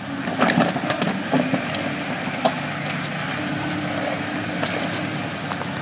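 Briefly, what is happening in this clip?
Jeep Wrangler Rubicon's engine running at low revs as it crawls through a deep mud rut.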